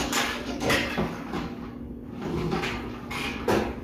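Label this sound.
pail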